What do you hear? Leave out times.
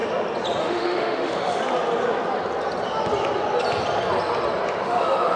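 Basketball game sound in a large hall: a ball bouncing on the hardwood court, short high squeaks, and a steady mix of crowd and player voices.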